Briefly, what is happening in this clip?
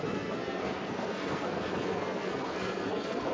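Speedboat under way: a steady rush of water and spray off the hull, with wind buffeting the microphone over a low engine hum.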